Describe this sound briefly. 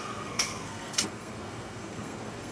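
Caged black-throated magpie-jay calling.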